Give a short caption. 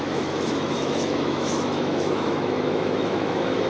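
Wind rushing over the microphone of a camera riding on a moving bicycle, mixed with road traffic on the adjacent street.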